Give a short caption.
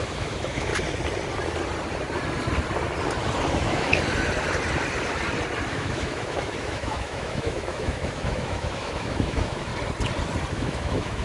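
Seaside outdoor ambience: wind rumbling on the microphone over small waves washing on the sand, with distant road traffic.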